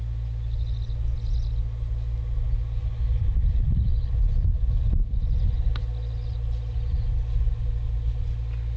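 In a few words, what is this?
wind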